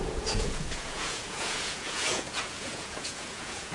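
Handling noise of a camera being repositioned: faint rustling with a few soft knocks, and a sharper click near the end.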